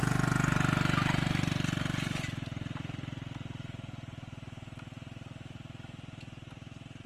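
Small motorcycle engine running, starting abruptly and loud, then fading steadily from about two and a half seconds in as the bike rides away across the field.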